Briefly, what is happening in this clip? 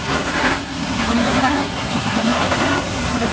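Piston engine running, its pitch rising and falling over and over, over a steady low hum.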